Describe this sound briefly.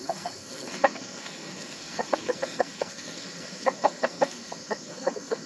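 A flock of hens clucking in short runs of rapid clucks.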